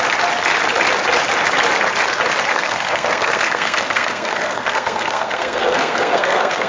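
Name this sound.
applause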